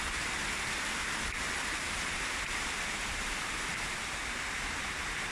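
Steady rushing water, an even hiss with no pauses, broken by a few faint short clicks about a second apart.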